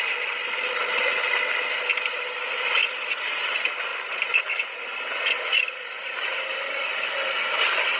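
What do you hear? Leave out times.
Crawler bulldozer at work: steady metallic clatter and squeal of its steel tracks over the running diesel engine.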